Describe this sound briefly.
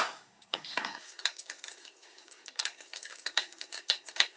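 Clinks and knocks of glass bottles and a steel ladle against a plastic bucket.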